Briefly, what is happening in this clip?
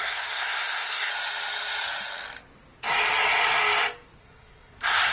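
Small electric motors and gearing of a 1962 model excavator whirring as they hoist, swing and lower its clamshell grab.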